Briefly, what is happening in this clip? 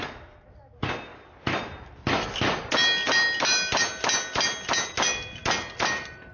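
A fast string of rifle shots at steel targets, each hit ringing out with a metallic clang.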